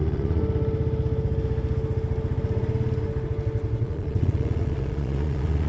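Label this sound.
motorcycle engine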